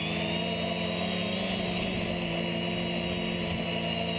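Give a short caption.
HobbyKing H550 hexacopter's six electric motors and propellers running in flight, recorded close up from a GoPro mounted on the craft. It is a loud, steady hum of several tones whose pitches waver and shift now and then as the motors speed up and slow down.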